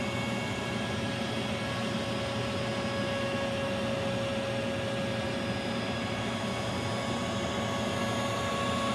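A small 3040 CNC's router cutting a pine board, its steady whine over the constant rush of a shop vac drawing the dust away through the dust shoe.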